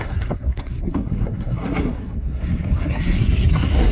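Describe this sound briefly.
Water sloshing against a jet ski's hull at sea, with wind buffeting the microphone and scattered small knocks and splashes.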